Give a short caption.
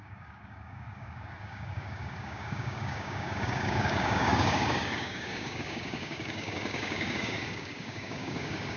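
A diesel-electric locomotive and its train of passenger carriages pass close by at speed.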